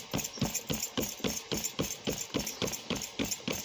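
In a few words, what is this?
dough patting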